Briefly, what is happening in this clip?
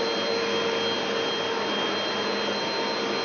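AGARO Royal bagless upright vacuum cleaner running on a stone floor, its motor giving a steady whine with a few constant high tones.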